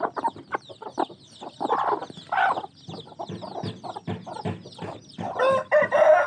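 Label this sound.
rooster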